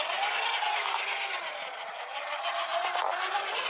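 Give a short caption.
Redcat Gen8 1/10-scale RC rock crawler's electric motor whining, its pitch rising and falling with the throttle, while the tyres and chassis scrape and rattle over rock.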